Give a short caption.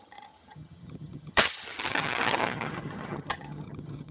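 Gunshots at targets.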